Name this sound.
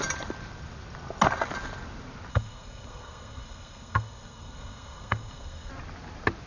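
digging tool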